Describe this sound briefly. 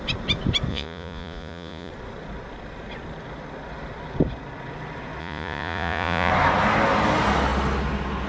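Outdoor ambience: a loud steady rush with a low hum that stops abruptly.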